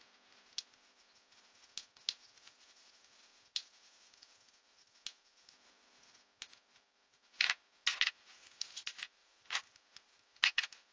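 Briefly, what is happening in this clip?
Scattered faint clicks and clinks of hand tools and engine parts being handled in a car's engine bay, a few coming in quick clusters.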